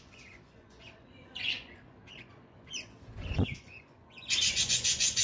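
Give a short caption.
A pair of budgerigars chattering and chirping in short bursts.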